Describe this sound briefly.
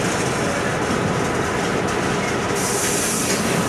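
EMD diesel locomotives idling steadily at the head of a standing freight train.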